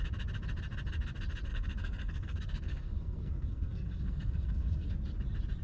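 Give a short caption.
Mother dog panting steadily through her open mouth.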